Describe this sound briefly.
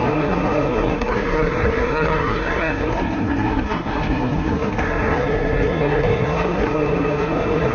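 Small motorcycle engine, the Aprilia RS's, running on the move. Its pitch climbs slowly and drops back several times as it changes gear.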